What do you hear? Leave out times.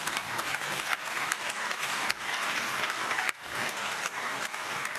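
Audience applauding in a lecture hall.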